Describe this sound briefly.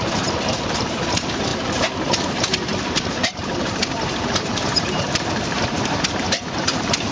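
Deutz E3 horizontal stationary gas engine running steadily, its flywheels turning, with many sharp mechanical clicks over a continuous engine sound.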